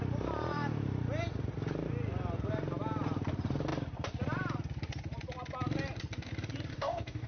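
Small step-through underbone motorcycle engine running as the bike pulls away with two aboard, with voices over it.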